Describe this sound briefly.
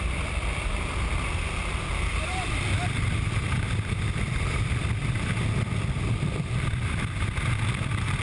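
Steady in-cabin drone of a small jump aircraft's engine in flight, mixed with wind rushing past the open jump door.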